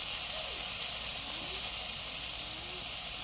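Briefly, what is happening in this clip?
Palm weevil grubs frying in hot oil in a wok.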